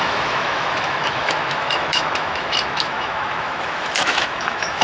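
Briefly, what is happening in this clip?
Scattered light clicks and clinks of wrenches and mounting hardware being handled at a boat's transom.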